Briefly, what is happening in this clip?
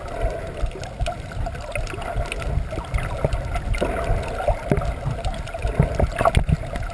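Muffled water sloshing and gurgling heard through an underwater camera, with a steady low rumble and scattered sharp clicks.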